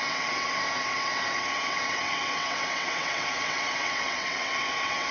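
Hair dryer running steadily, blowing on freshly applied chalk ink to dry it before heat setting.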